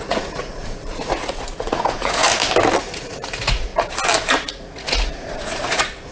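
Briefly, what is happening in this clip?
A cardboard trading-card box being opened and its foil-wrapped packs handled and set down: faint scattered rustles, crinkles and light taps.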